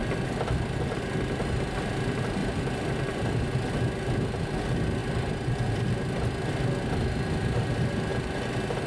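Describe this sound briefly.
Cockpit noise of an MD-80 airliner rolling along the runway: a steady low rumble from the wheels and engines, with a constant hum over it.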